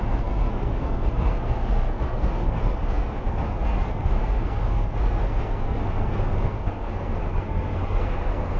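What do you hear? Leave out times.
Onboard motorcycle ride at a steady road speed: a constant low engine drone under dense wind and road rush.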